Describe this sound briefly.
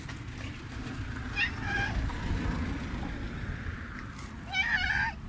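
Big male tabby cat meowing.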